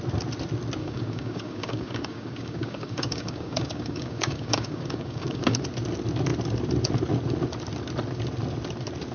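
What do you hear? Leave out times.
Typing on a laptop keyboard: quick, irregular key clicks over a steady low background hum.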